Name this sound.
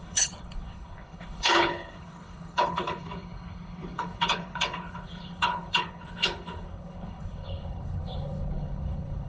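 impact wrench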